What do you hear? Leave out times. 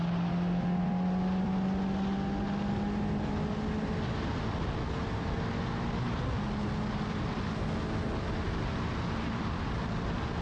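Engine of a 750 Formula single-seater racing car at speed, heard on board over a steady rush of wind and road noise.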